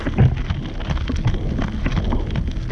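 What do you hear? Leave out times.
Large inflated off-road inline skate wheels rolling over loose gravel: a continuous gritty crunch with many small irregular clicks of stones under the wheels.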